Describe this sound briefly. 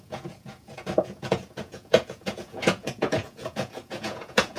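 Scissors cutting through a plastic milk bottle with small repeated bites.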